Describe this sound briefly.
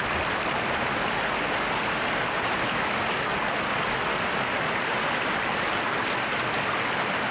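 Small waterfall pouring over rocks into a stream: a steady, even rushing of water.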